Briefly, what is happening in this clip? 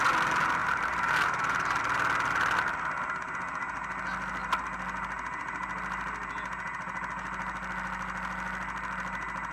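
Honda Foreman 450 ES ATV's single-cylinder four-stroke engine running while towing sleds on snow.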